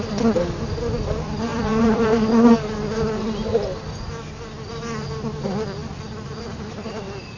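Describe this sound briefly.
Honeybees buzzing in flight close by.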